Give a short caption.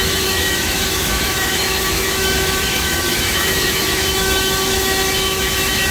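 WashTec SoftCare2 Pro gantry car wash running, its rotating brushes scrubbing the car under water spray, with a steady whine of its electric motors over a low rumble.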